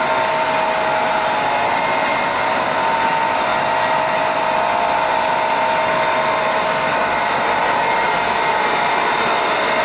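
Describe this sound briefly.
Bavelloni PR/88 vertical straight-line glass edging machine running, its eight spindle motors and conveyor giving a steady mechanical hum.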